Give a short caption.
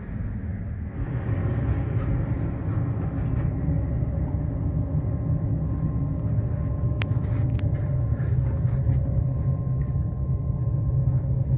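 Steady low hum and rumble inside a Rhaetian Railway electric train car, with a few faint clicks.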